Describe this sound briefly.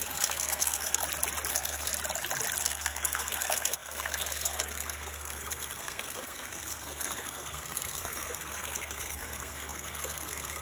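Steady running-water noise, like a trickling stream.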